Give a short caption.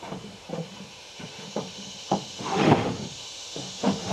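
Irregular knocks and thuds of boots on a wooden plank deck and a long wooden board being handled on the deck floor.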